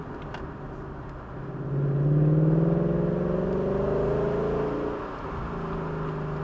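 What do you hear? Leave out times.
A vehicle engine accelerating and easing off over and over.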